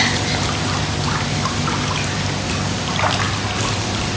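Swimming-pool water lapping and trickling, with a few faint ticks and a low steady hum underneath.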